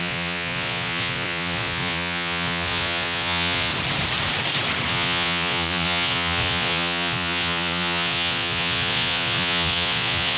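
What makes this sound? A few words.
floodwater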